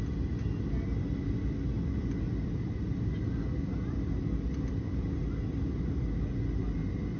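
Steady airliner cabin noise on final approach: a low engine and airflow rumble with a faint, steady high whine over it.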